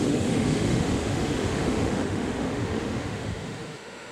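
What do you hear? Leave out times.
Ocean surf breaking on a sandy beach and washing up the shore.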